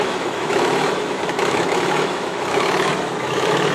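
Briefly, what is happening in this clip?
New Holland L425 skid steer's four-cylinder Wisconsin engine running steadily just after a choked cold start, with a couple of sharp clicks.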